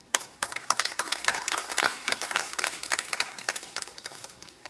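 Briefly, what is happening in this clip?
A small audience applauding.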